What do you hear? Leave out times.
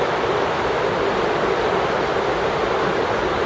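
Steady rushing of river water, an even noise that holds without change.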